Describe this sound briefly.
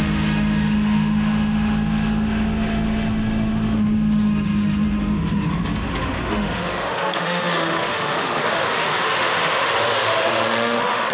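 Peugeot 208 Rally4's turbocharged 1.2-litre three-cylinder engine heard loud from inside the cabin, its pitch climbing and dropping back several times as it shifts up.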